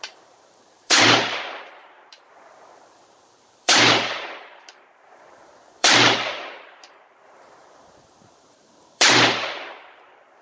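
Four rifle shots from a Springfield Saint Victor AR-15 in 5.56 fitted with a muzzle brake, fired a few seconds apart at an uneven pace. Each shot has an echo that fades over about a second, with faint clinks in between.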